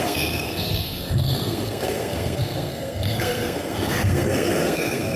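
Squash rally: the ball struck by racquets and hitting the court walls with sharp thuds, the loudest about a second and a half and four seconds in. Players' shoes give short high squeaks on the hardwood floor in between.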